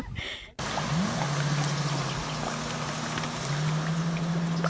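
Jet ski engine running at speed, a steady drone over a hiss of water, starting about a second in; its pitch rises as the throttle opens and climbs again a little past halfway.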